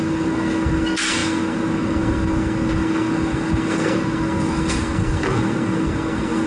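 Optical disc tray of an ASUS DRW-24D5MT DVD writer being loaded: a sharp plastic click about a second in as the disc is set on the tray, then softer clicks as the tray is pushed in and latches shut about five seconds in. A steady low hum runs underneath.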